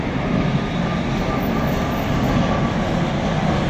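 Twin-engine jet airliner on final approach with landing gear down, its engines giving a steady, even rushing noise with no change in pitch.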